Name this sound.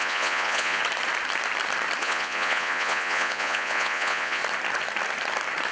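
audience applause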